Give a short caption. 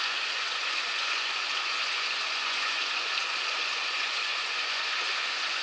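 A shallow river rushing over rocky riffles: a steady rush of water.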